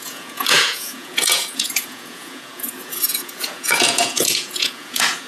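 Small hard parts being handled on a workbench: printed circuit boards and pin header strips picked up and set down, giving a few sharp clicks and light clatters at irregular intervals, with a quick cluster about four seconds in.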